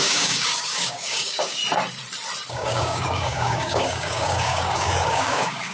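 Onion-tomato masala thinned with water, sizzling and bubbling in a frying pan. A wooden spatula stirs and knocks against the pan a couple of times about one and a half seconds in, followed by a steadier simmer.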